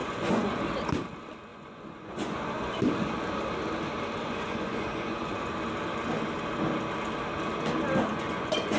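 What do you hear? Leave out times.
Steady mechanical hum of batting-cage pitching machines running.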